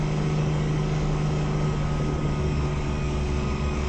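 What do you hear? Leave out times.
Bell 47 helicopter's piston engine and two-blade main rotor running at climb power after takeoff.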